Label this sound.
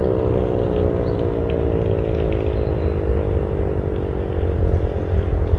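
siren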